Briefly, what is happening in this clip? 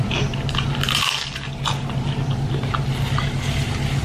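Crisp kerupuk cracker bitten and chewed.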